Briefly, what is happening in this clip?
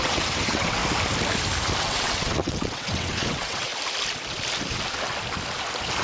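Wind buffeting the microphone over the rush and splash of choppy water along the hull of a sailing sea kayak under way, with a couple of brief thumps.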